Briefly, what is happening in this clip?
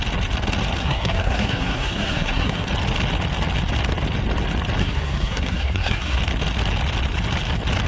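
Freefall wind buffeting the camera's microphone: a loud, steady rush, deepest at the bottom, with a higher hiss that swells now and then.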